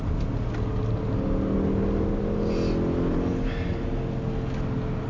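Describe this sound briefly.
Porsche Cayenne Turbo's twin-turbo V8 heard from inside the cabin, driven hard on a track: it revs up, drops back with each gear change or lift, and climbs again, over and over.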